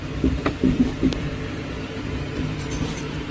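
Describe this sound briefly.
Steady low mechanical hum.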